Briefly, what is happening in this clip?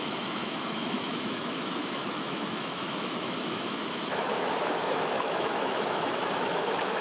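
Small rocky mountain stream rushing and splashing over boulders in little cascades.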